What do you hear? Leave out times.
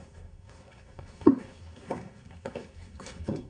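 Automotive basecoat paint and reducer being handled and stirred in a plastic mixing cup with a wooden stir stick: irregular taps and scrapes.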